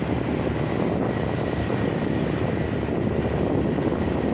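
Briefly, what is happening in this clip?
Wind rushing over the microphone and a motorcycle engine running steadily on a moving ride, with tyre and road noise.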